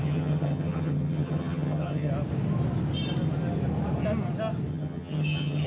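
Busy street ambience: a steady low rumble of vehicle engines and traffic, with other people's voices talking in the background.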